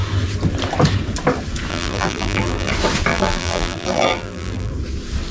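Stainless steel dog bowls clinking and knocking as Labradors get at them: short, scattered clinks, the sharpest about three and a half seconds in.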